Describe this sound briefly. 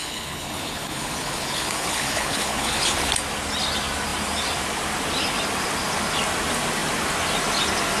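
Casting with a fishing rod and reel: a sharp click with a short whirring ring as the line pays out.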